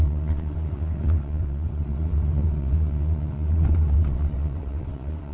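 Car cabin noise while driving: a steady low rumble of the road and engine, with a faint click about three and a half seconds in.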